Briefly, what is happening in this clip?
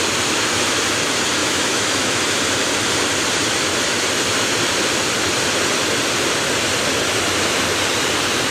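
Water pouring over a low concrete dam spillway: a loud, steady, even rush.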